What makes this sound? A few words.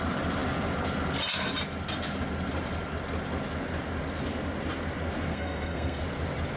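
diesel locomotive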